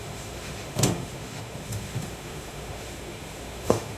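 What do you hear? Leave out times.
Knife chopping through a sea cucumber onto a plastic cutting board: a few separate, irregular knocks with pauses between, over a steady low hum.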